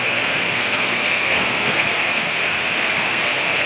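Steady hiss with no other sound: the noise floor of a headset microphone, with no one speaking into it.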